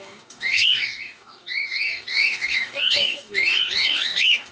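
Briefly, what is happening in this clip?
Several cockatiels chirping, a dense run of quick, repeated rising-and-falling calls overlapping one another.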